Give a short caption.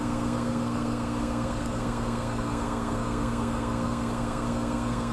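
ATV (four-wheeler) engine pulling away and accelerating through four gear changes. Its pitch climbs and dips briefly at each shift.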